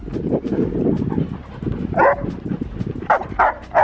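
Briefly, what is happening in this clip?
Dogs barking back and forth across a chain-link fence.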